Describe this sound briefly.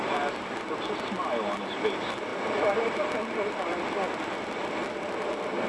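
A news radio broadcast: a reporter talking, the voice thin and muffled as over AM radio.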